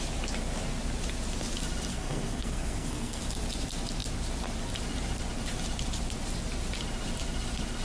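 Gloved hand pressing and patting thick, putty-like plaster onto a silicone mold, heard as faint soft pats and small sticky clicks over a low, steady room hum.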